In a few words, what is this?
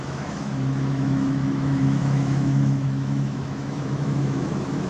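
car engine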